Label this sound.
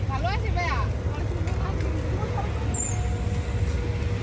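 traffic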